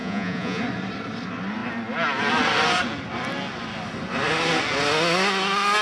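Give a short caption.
Off-road motorcycle (dirt bike) engines revving hard and easing off as the bikes ride through a muddy track, the pitch rising and falling again and again with throttle and gear changes; at times more than one engine is heard at once.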